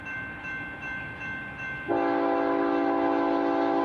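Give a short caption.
Grade-crossing bell ringing steadily while an approaching BNSF GE diesel locomotive sounds its air horn for the crossing: two long blasts, a shorter one, a brief toot and a final long blast.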